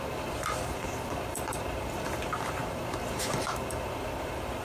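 Scattered light clicks and taps of plastic makeup cases being handled: an eyeshadow palette being closed and a mascara tube picked up. The sharpest clicks come about two-thirds of a second in and again around three and a half seconds in.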